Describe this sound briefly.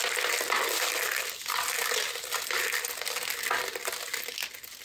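Soft modelling clay pulled and broken apart by hand, giving scattered small crisp cracks and snaps.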